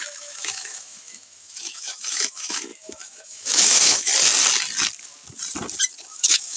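Clear plastic wrapping crinkling and rustling as a hand rubs and turns a wrapped package, in irregular bursts, the loudest about three and a half seconds in and again near the end.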